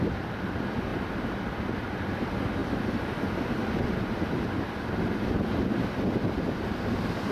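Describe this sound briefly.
Car driving and picking up speed.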